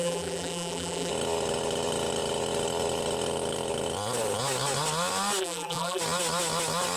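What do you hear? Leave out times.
Two-stroke chainsaw cutting through a fallen tree trunk.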